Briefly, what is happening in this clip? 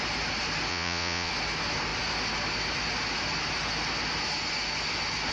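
Large vertical band sawmill running, a loud, steady, dense machine noise that hardly changes from start to finish.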